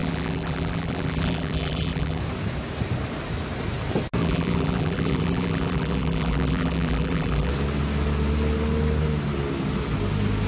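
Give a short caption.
Vehicle engine running with road and rain noise, heard from inside a moving vehicle.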